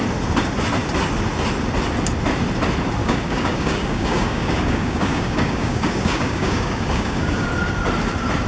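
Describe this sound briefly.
New York City subway 1 train of R62A cars running along the platform: a loud, steady rumble with the clickety-clack of wheels over rail joints.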